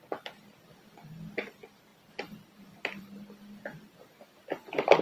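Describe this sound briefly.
Someone drinking from a plastic bottle of flavored water.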